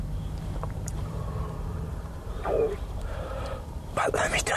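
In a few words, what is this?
man's voice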